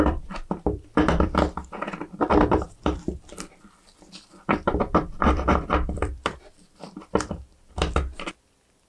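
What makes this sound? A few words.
scraping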